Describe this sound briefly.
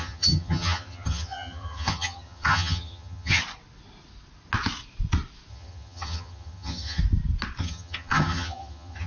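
Large metal spoon knocking and scraping against a plastic bowl while tossing catfish in sauce: irregular sharp clicks, with a few dull thumps.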